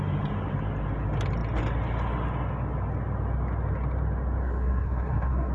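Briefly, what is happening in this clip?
A car being driven, heard from inside the cabin: a steady low engine and road rumble.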